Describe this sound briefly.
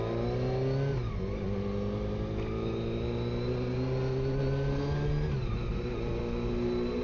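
Honda CBR400RR (NC23) inline-four engine pulling away.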